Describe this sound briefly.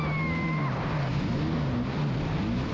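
Jet ski engine running hard over open water, with wind and spray rushing.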